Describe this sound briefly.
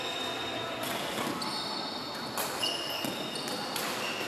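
Badminton doubles rally on an indoor court: a few sharp racket hits on the shuttlecock and short high shoe squeaks over a steady background hubbub in a large, echoing hall.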